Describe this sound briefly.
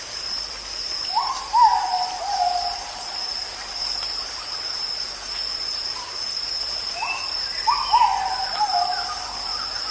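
A forest bird calling.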